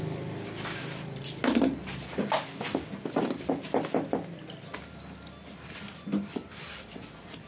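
Black vinyl sticker film being pulled, crinkled and pressed against a scooter's plastic body panels: a string of short crackles and taps about one and a half to four and a half seconds in, and two softer ones later.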